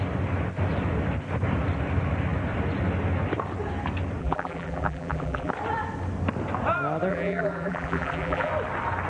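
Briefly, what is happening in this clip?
Steady murmur of a tennis stadium crowd, with scattered faint voices, over a low constant hum.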